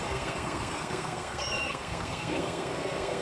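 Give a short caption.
Motorbike riding through city traffic: a steady engine and road noise.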